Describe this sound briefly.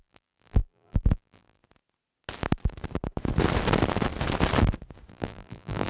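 Clip-on microphone handling noise: a few knocks and clicks.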